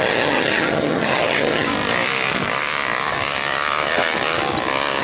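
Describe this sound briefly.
Several off-road motorcycle engines revving hard and unevenly, their pitches rising and falling and overlapping, as bikes climb a steep dirt hill under heavy load.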